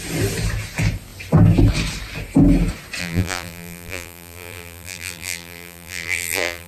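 A tarot deck handled and shuffled by hand: scattered soft card clicks and rustles, with two duller thumps about one and a half and two and a half seconds in and a flurry of clicks near the end.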